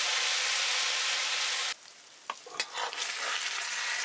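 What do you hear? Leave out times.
Food frying in hot oil in a pan, with scraping and clicks of stirring.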